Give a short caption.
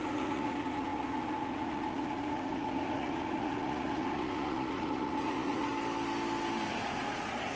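Belt-driven wheat thresher running steadily, a continuous mechanical drone with an engine-like hum.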